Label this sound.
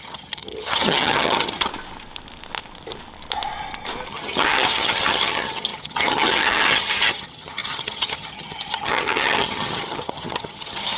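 wood fire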